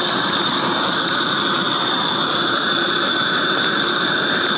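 Propane flame burning steadily: a loud, even hissing rush with a steady high whistle in it.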